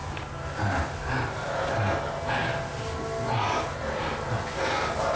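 A person's breathing close up: irregular soft breaths and gasps, about one a second, the loudest a little past halfway.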